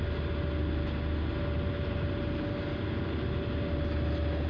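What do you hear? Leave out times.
Ferry engines running steadily, heard from inside the passenger cabin: a deep rumble with a constant hum above it, under a steady rush of choppy water and spray against the hull.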